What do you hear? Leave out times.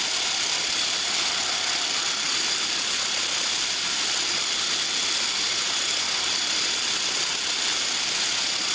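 Milling machine running with a small end mill cutting into a bronze cylinder end cover.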